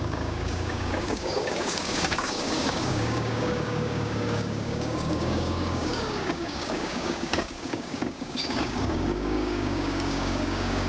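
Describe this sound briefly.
Small Honda four-stroke outboard motor on a dinghy running under way.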